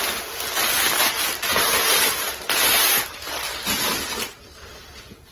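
Rustling and crinkling of tissue-paper wrapping and a silk scarf being handled as fingers work at the scarf's knot, dying away about four and a half seconds in.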